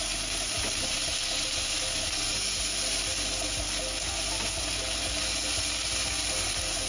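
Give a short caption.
Entrecôte steaks sizzling steadily in a hot non-stick frying pan.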